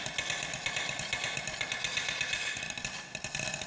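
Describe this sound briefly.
Military drummers playing drumsticks on wooden stool seats: fast, rattling rolls and crisp strokes.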